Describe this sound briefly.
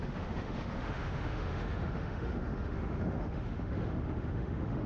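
Heavy, steady wind buffeting on the microphone of a rider's camera on a Yamaha R15 sport bike at about 90 km/h, with the bike's running and road noise underneath.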